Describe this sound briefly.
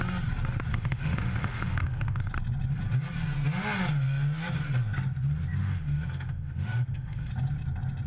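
Dirt late model race car's V8 engine, heard from inside the cockpit, running on the track with its revs rising and falling as the throttle is worked through the turns. Chassis rattles and clatter run over the engine note.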